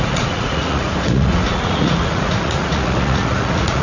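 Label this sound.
clicks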